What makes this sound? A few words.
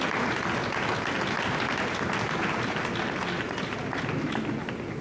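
applause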